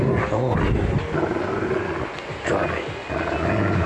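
A Rottweiler growling in play while mouthing and tugging a foam Nerf sword, loudest in the first second.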